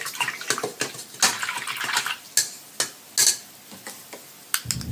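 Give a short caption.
A paintbrush being rinsed in a water pot.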